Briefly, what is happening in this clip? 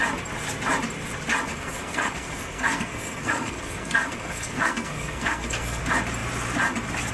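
Ruston Hornsby stationary diesel engine running at a slow, even speed.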